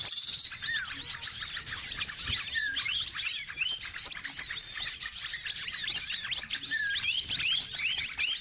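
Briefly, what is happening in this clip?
Dense, noisy chorus of small songbirds chirping and twittering rapidly over one another, led by agitated common iora (cipoh) calls: a bird-lure recording for calling in wild birds.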